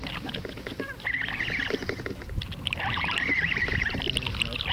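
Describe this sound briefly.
Water splashing and sloshing, with scattered sharp knocks and clicks, while a hooked largemouth bass is fought on the line.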